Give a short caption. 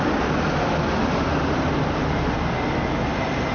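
Steady road traffic noise from a busy city street.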